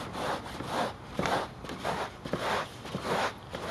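Small handheld rasp planer of the cheese-grater type shaving dirt bike seat foam: a run of quick scraping strokes, about two or three a second.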